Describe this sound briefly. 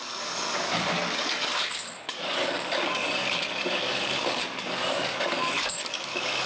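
Bolt parts feeder running: a continuous dense clatter and clinking of metal bolts as they are fed and jostle along the twin feed tracks, over a steady low machine hum.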